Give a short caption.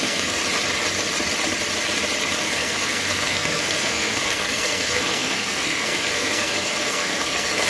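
Marinated pork chops sizzling in a nonstick frying pan with no oil added, a steady high hiss.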